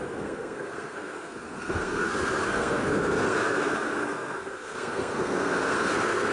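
Ocean surf breaking and foamy wave wash running up over the sand, swelling twice as the waves come in.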